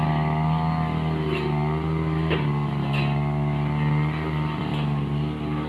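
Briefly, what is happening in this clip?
Backpack brush cutter running under load as it cuts through dense weeds.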